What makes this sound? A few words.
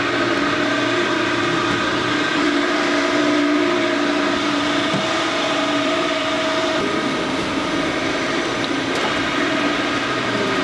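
fish cake machine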